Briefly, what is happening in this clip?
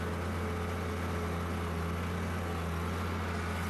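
Tractor engine running steadily under load, pulling a multi-bottom moldboard plow through the ground, a constant low drone.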